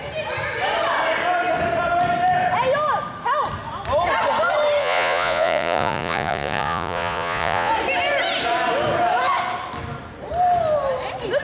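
Basketball dribbled on a hardwood gym floor, with spectators and players shouting throughout in the gymnasium.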